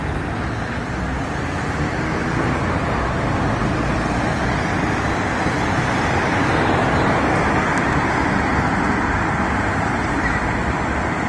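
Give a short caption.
City road traffic.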